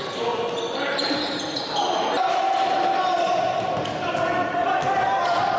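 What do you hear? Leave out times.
Live gym sound of a basketball game: a ball bouncing on the hardwood court amid players' and spectators' voices, echoing in a large hall.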